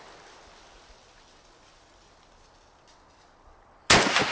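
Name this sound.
rifle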